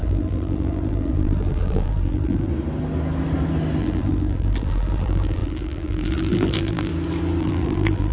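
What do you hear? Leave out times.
Jeep CJ5's engine running under load while crawling through a rocky creek bed, heard from inside the cab, its revs rising and falling again and again.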